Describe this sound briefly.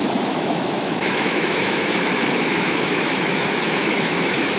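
Rapids of a fast mountain river rushing over boulders: a steady roar of white water.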